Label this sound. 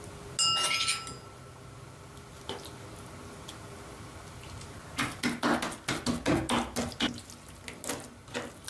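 spoon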